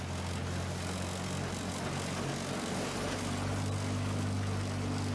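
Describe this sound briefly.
Outboard motor of a small aluminium coaching boat running steadily at low speed, with water and wind noise around the hull.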